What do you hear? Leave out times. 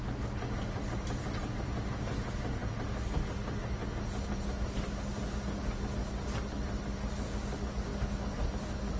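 Steady mechanical rumble and hum of a bank of front-loading washing machines running.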